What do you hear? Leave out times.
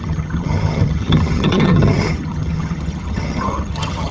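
Scattered knocks and rustles of fishing gear being handled in a small boat, over a steady hiss of water around the hull.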